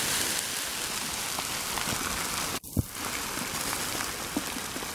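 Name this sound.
burning plastic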